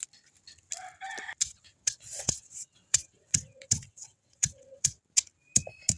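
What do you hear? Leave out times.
Stone pestle pounding garlic cloves on a grooved stone grinding slab (shil-nora).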